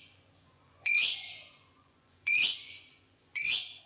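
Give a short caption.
A lovebird 'ngekek': a long run of loud, shrill, chattering screech calls, about seventeen in all.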